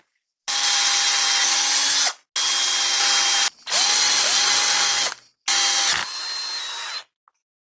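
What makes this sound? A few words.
drill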